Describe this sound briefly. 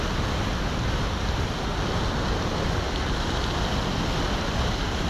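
Steady wind noise rushing over a helmet-mounted action camera's microphone during a skydive descent, swelling briefly now and then.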